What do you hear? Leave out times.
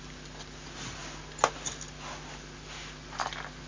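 Scattered small clicks and light rustling from hands handling cables and a small connector on the metal back of an LCD TV panel.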